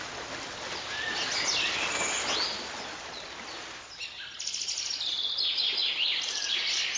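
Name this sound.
waves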